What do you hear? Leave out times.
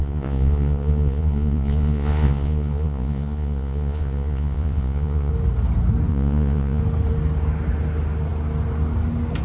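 XCMG XE265CT excavator's diesel engine running steadily under load.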